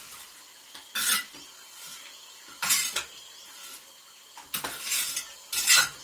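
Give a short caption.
Bricklaying.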